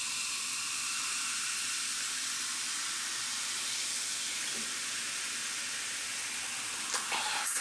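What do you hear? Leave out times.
Sparkling water poured from a can into a tumbler, a steady pouring and fizzing hiss.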